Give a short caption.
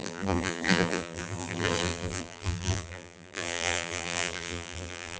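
Cardboard and a hollow tube being handled by a capuchin monkey: an irregular run of taps, knocks, scrapes and rustles.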